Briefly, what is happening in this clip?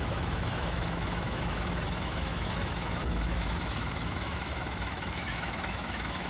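Diesel tipper truck running while it finishes dumping a load of crushed stone and lowers its tipping bed.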